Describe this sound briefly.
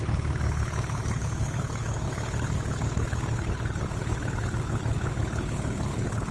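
Class 37 diesel locomotive's English Electric V12 engine working hard under power as it pulls away, heard close alongside the engine room.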